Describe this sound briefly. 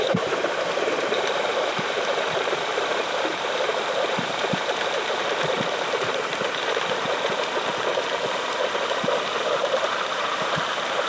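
Underwater ambient noise recorded below the surface: a steady watery hiss with scattered faint clicks.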